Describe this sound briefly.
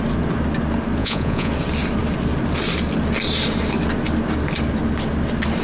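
Close-miked chewing of a mouthful of fried chicken: sparse soft wet mouth clicks over a faint steady low hum.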